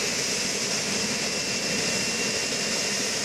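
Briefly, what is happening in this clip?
BK 117 rescue helicopter running on the ground with its main rotor turning: the whine of its twin turbine engines and the whoosh of the blades.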